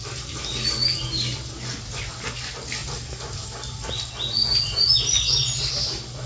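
A wet dog being handled and rubbed during its bath, with faint sounds from the dog. Short high chirps come about half a second in and again between about three and a half and five and a half seconds in.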